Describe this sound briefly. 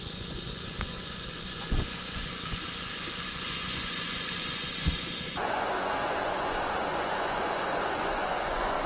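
Gas canister stove burner (APG integrated pot system) running with a steady hiss as it heats a litre of water, the hiss changing abruptly a few times where stretches are joined, with scattered short knocks.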